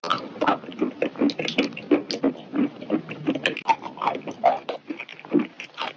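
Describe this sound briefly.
Close-miked ASMR chewing of a mouthful of chole chawal (chickpea curry and rice): a fast, irregular run of mouth clicks and lip smacks.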